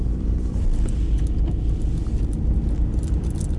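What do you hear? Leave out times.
A car running, heard from inside the cabin: a steady low rumble, with scattered light ticks.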